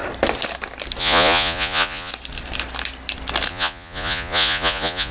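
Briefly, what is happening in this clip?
Plastic wrapping crinkling and tearing as a sealed trading-card pack is unwrapped by hand.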